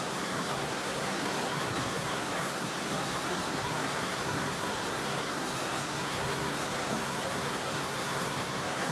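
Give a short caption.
A small rocky stream rushing and splashing over boulders in a steady, unbroken flow.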